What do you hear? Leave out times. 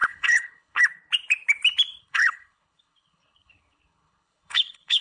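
Orange-spotted bulbul (cucak wilis) singing in repeated bursts of quick chattering notes.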